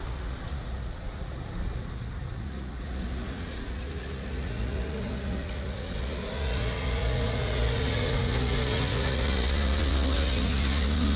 Guozhong Rd., Jinsha Township - In front of convenience stores
Small towns, In front of convenience stores, Traffic Sound